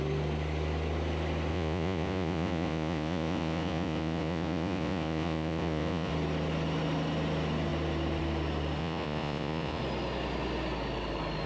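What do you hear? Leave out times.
Mack truck's diesel engine pulling away under load, hauling an excavator on its trailer. The engine note drops and climbs again several times as it works up through the gears.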